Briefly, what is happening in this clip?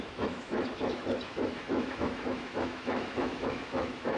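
Saddle-tank steam locomotive working a passenger train.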